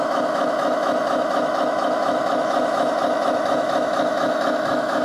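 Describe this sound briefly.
Diesel truck engine sound from the RC Scania fire truck model's sound module, idling steadily with a fast, even chug and little bass.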